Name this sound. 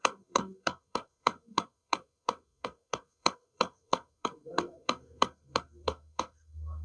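toy knife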